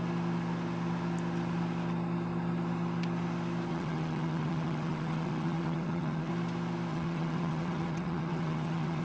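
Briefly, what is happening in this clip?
Microwave oven starting up and running: a steady electrical hum over the whir of its fan.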